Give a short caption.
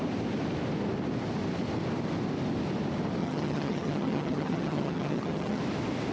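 Steady wind buffeting the microphone, with surf washing up the beach underneath.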